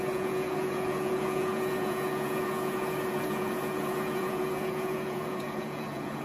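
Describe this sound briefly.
Napkin tissue production line running: a steady mechanical whir and hum with a low held tone.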